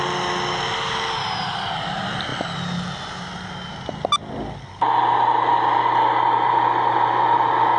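Handheld angle grinder running free, its pitch sliding down as it slows, with a few knocks near the middle. About five seconds in it gives way abruptly to a drill press running steadily while drilling mounting holes in a plastic hood scoop.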